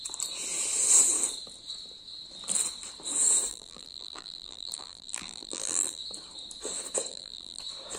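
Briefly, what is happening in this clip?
Close-up mukbang eating sounds: noodles and broth of a thukpa noodle soup slurped from a metal spoon, with chewing, in a string of short irregular bursts. A steady high-pitched tone runs underneath throughout.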